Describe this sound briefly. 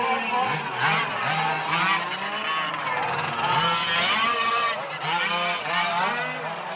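Several Losi 1:5 scale RC cars racing, their small two-stroke petrol engines revving up and down over and over, the pitch rising and falling with each burst of throttle over a steady low drone.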